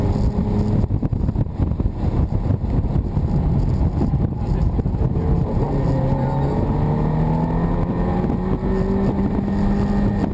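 Ferrari F430's V8 engine heard from inside the cabin under road and wind rumble, pulling steadily at moderate revs. From about halfway its pitch climbs slowly and evenly as the car accelerates in gear.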